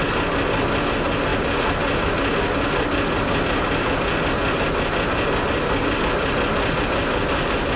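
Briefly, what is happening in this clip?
Motor boat engine running steadily under way, a constant noise with a few steady humming tones and no change in level.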